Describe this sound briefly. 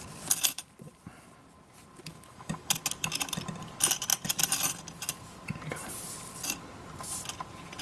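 A leather camera hand strap and its metal D-ring and strap holders being handled and threaded: scattered light clicks, clinks and rustles.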